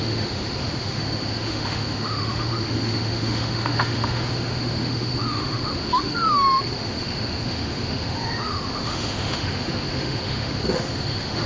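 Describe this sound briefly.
Steady high-pitched insect drone.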